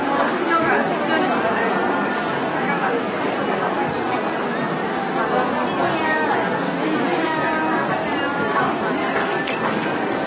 Seoul Express Bus Terminal, Underground Shopping Arcade, Bicycle Horn
서울고속버스터미널 지하상가, 낮시간, 자전거 빵빵
9 September 2019, ~13:00